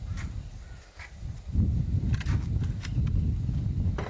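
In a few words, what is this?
microphone rumble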